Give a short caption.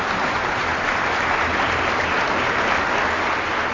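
Audience applauding steadily: many people clapping together.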